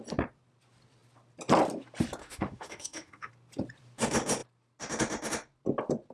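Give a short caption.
Cast-iron and steel parts of an antique belt lacer being fitted together by hand.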